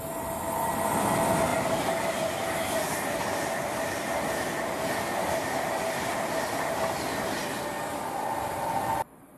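Avanti West Coast Class 390 Pendolino electric train passing at speed: loud rushing rail noise with a steady whine and a faint regular wheel beat. The sound cuts off suddenly about eight and a half seconds in.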